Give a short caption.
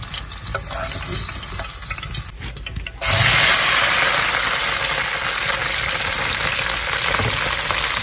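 Chopped green and red peppers sizzling steadily as they fry in a black iron pan over a wood fire.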